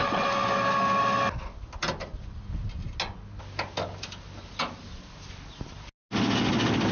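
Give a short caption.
A band saw running and cutting a plastic chopping board.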